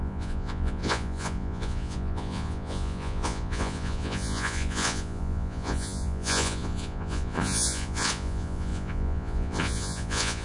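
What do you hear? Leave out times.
Handmade tape-covered paper squishies being squeezed and kneaded by hand. The paper and tape crinkle constantly.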